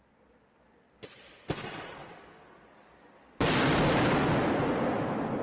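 Aerial firework shells bursting: two sharp bangs a little over a second in, half a second apart, then a much louder blast about three and a half seconds in that echoes away slowly.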